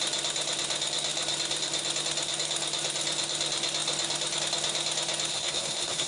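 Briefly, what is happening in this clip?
Homebuilt model steam engine with a brass cylinder, running on compressed air.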